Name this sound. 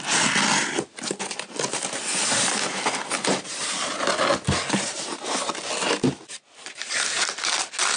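cardboard box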